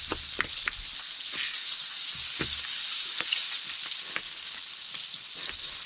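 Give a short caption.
Bear grease frying in a cast-iron skillet, crackling and spitting.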